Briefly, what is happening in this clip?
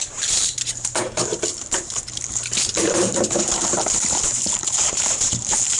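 Plastic shrink wrap on a sealed cardboard trading-card box crinkling, scraping and tearing in quick bursts as hands handle and unwrap it.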